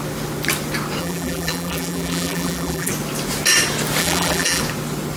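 Two sharp clinks of tableware about a second apart, the first louder and ringing briefly, against a quiet room with a faint steady low hum.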